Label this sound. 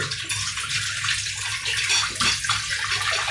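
water, pots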